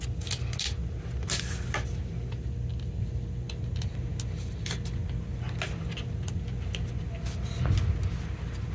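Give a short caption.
An awl working plastic grommets into a Head Radical tennis racquet frame: scattered light clicks and scrapes.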